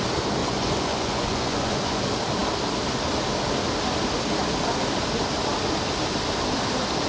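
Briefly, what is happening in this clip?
A steady, even rushing noise that does not change.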